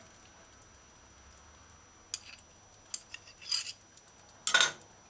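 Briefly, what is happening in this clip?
Several short clinks and clatters of a metal utensil against a glass jar.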